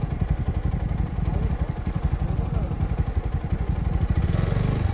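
Motorcycle engine idling with a steady low pulsing.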